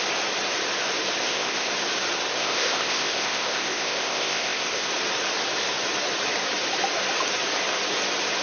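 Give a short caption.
Steady, even rush of flowing, splashing aquarium water, the sound of the tank's water circulation running continuously.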